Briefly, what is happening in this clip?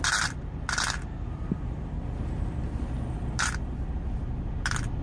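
Metal rhinestone charm beads clinking and rattling against each other in a clear plastic container.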